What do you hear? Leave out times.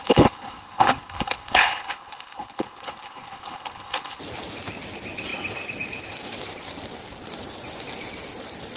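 Three sharp knocks or clicks over a faint steady background.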